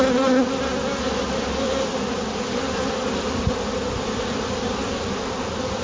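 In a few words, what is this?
honeybee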